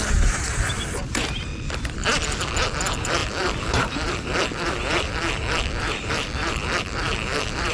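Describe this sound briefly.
Insects buzzing in a fast, evenly pulsing drone, with a few sharp knocks scattered through it.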